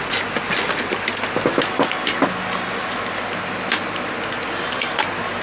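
Plastic clicks and taps of keycaps being pressed onto a Ducky One 2 Mini 60% mechanical keyboard and its keys being pressed: a quick run of clicks about half a second in, then a few single clicks later.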